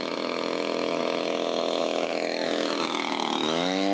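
Radio-controlled P-51 Mustang model plane's engine growing louder as it comes in on a low pass, then dropping sharply in pitch as it flies past, about three and a half seconds in.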